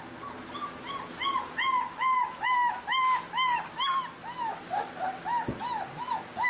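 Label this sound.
puppy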